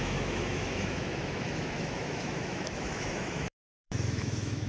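Road traffic: a pickup truck passes close by, a steady rumbling hiss. The sound breaks off abruptly about four seconds in and comes back as a louder, fluttering low rumble.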